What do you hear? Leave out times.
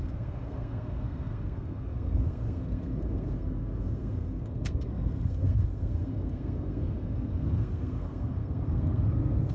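Steady low rumble of a car driving at freeway speed, heard from inside the cabin: road and engine noise.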